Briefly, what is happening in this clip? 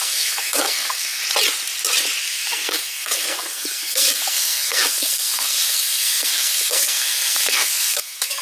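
Pork ribs, pineapple and bell peppers sizzling in a wok, with a metal spatula scraping and clanking against the pan as they are stir-fried.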